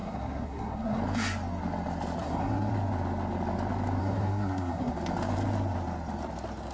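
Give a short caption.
Heavy-equipment diesel engine running steadily and rising under load again and again.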